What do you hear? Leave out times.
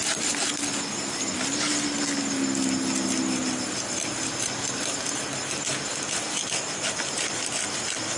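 Crickets chirping in a steady, even pulse, with scattered light knocks and rubbing as a whole fish is handled on a wooden cutting board beside a cleaver.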